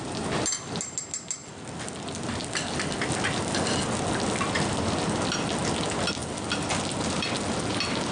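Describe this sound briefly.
Food sizzling in a hot frying pan, a steady crackling hiss dotted with short clicks and knocks of kitchen utensils.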